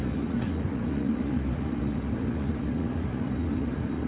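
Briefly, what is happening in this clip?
Hitachi YPVF lift car travelling with a steady low hum and rumble.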